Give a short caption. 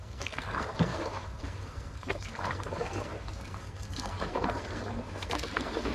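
Paddle strokes in floodwater: the blade splashes in and out at an irregular pace, with drips and small clicks, over a steady low rumble.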